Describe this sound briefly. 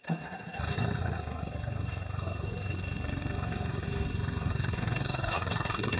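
Mercury 40 hp outboard started on flushing muffs.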